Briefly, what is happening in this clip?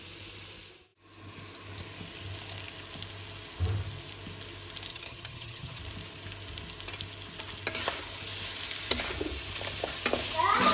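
Mutton pieces in masala sizzling as they fry in an iron kadai, with a steel spatula scraping and knocking against the pan in repeated stirring strokes.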